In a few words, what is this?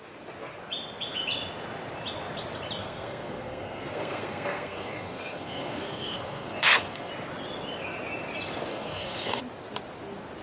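insects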